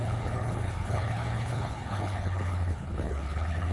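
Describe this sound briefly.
Diesel engines of two crawler bulldozers, one a Komatsu D58E, working under load as they push heavy dirt, the engine note rising and falling.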